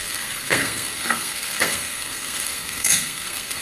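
A steel spoon stirs vermicelli upma in an aluminium pot, giving a few short scrapes and knocks against the pot. The loudest knock comes about three seconds in.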